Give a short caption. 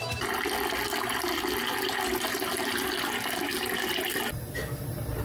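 Water running from a water dispenser's spout into a glass measuring cup.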